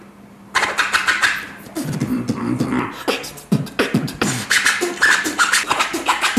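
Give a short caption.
Beatbox 'scratch' made with the mouth, copying a DJ's record scratch: runs of fast clicks and swishing sweeps, tried several times with short breaks between them.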